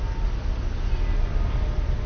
Quartiere VI Tiburtino, Roma, Włochy - In park @ Villa Mercede - binaural
Walk in the park @ Villa Mercede Biblioteca
Roma, Italy, 1 July